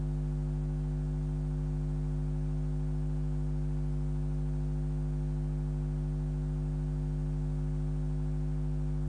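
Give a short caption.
Steady electrical hum: a low tone with several fainter overtones above it, unchanging throughout.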